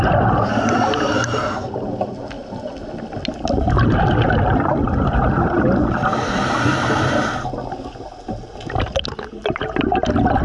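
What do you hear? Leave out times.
Scuba diver breathing through a regulator underwater: a short hiss on each inhale.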